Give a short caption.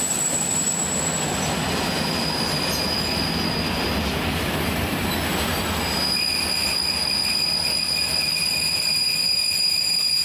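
Freight train's covered box wagons rolling past, a steady rumble of steel wheels on the rails.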